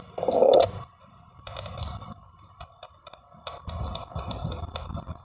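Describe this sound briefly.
Whiteboard being wiped clean by hand.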